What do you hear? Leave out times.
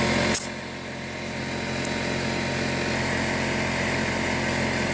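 Air compressor running steadily while compressed air hisses through the air chuck into a scooter tire after a valve stem replacement. It cuts off suddenly.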